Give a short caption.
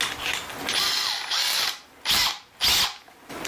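Cordless hammer drills being set up for lag-screw driving: ratcheting keyless chucks clicking as they are gripped and tightened by hand.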